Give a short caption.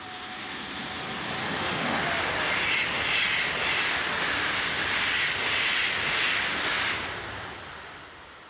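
Rhein-Ruhr-Express double-deck electric multiple unit (Siemens Desiro HC, two units coupled) passing the level crossing.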